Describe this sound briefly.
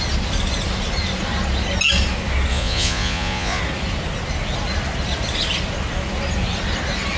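Several birds chirping and calling here and there, short high notes scattered throughout over a low steady background rumble.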